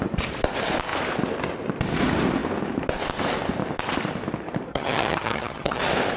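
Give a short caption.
A continuous barrage of consumer aerial fireworks launching and bursting.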